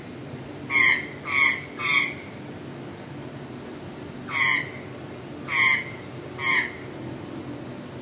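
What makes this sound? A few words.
magpie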